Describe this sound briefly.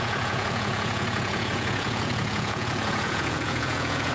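Ram heavy-duty pickup truck's engine idling steadily.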